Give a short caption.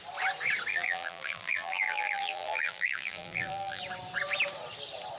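A flock of three-week-old African goslings peeping while they feed: many short, high calls overlapping in quick succession, over a softer, lower chatter.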